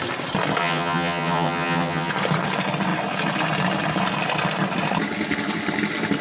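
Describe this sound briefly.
Water from a free-flowing warm-water borehole gushing in a steady stream from a curved metal pipe and splashing into a stone basin pool.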